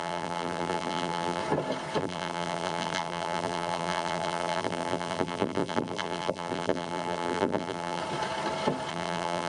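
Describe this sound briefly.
Hollander beater running: its electric motor turns the beater roll, which churns flax fibre and water in the trough with a loud, steady hum over a constant grinding, rubbing noise.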